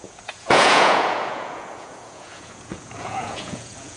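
One rifle shot about a second in, with a long echo that dies away over the next second and a half.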